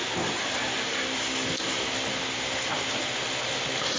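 Steady room hiss with a faint low hum, broken by one sharp click a little under two seconds in.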